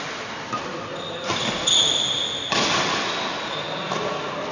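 Badminton rally: sharp racket strikes on the shuttlecock every second or so, with a high squeak of shoes on the court floor in between.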